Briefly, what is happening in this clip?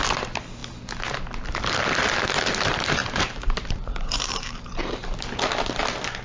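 A Ruffles potato chip bag crinkling and rustling as a hand rummages inside it for chips.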